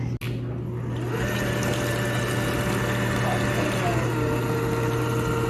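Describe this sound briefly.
Electric hand mixer running, its beaters whirring through eggs and brown butter in a metal saucepan with a steady whine.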